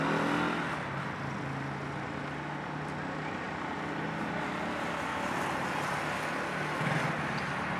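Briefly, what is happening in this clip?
An engine running with a low hum that slowly drifts down in pitch, over a steady rush of outdoor noise.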